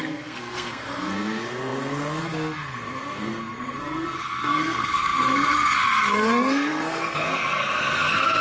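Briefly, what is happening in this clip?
Cars doing donuts and drifts: engines revving up and falling back again and again.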